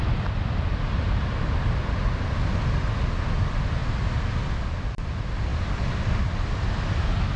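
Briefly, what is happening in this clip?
Steady rush of water gushing from a dam outlet into the river below, with wind buffeting the microphone. This is lake water being let out to flow down the river, not the turbine discharge.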